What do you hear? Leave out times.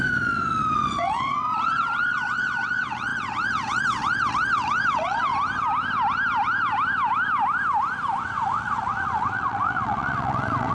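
Sirens of an emergency doctor car and an ambulance on a call.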